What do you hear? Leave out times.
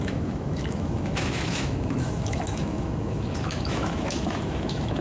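Wet clay and water: the potter's hands and a metal rib squelching in slip and dripping and splashing in the water on the wheel, in short irregular splashes over a steady low hum.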